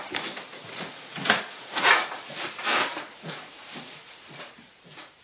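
Irregular knocks, clicks and rustling handling sounds in a small room, busiest about one to three seconds in.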